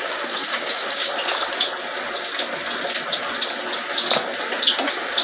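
Running water: a steady splashing hiss with many small crackling ticks.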